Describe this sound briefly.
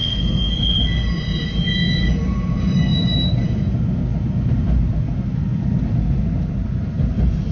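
Narrow-gauge electric railcar running, heard from inside the car: a steady low rumble from the wheels and running gear.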